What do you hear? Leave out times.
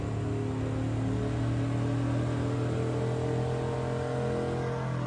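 Chevy Silverado pickup's gasoline engine held at high revs under heavy load as it pulls a weight-transfer sled across dirt. The engine note holds steady.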